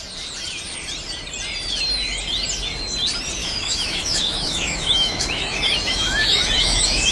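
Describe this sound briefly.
Dense chorus of many birds chirping and calling over one another, fading in from silence and growing steadily louder.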